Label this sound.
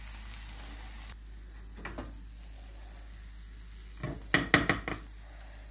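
frying pan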